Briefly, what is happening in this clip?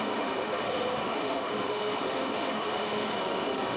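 Wire wheel spinning in a drill press, scouring the rust off a small screw held against it: a steady scratching hiss over the machine's steady hum.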